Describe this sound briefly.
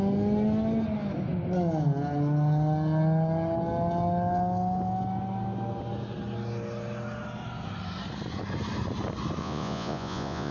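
Car engine revving hard.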